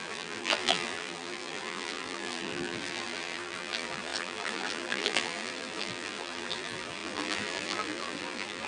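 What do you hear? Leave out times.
Water trickling steadily into a pond.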